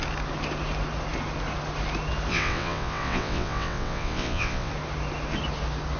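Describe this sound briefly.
Hand drill with a spade bit boring into a timber raised-bed board.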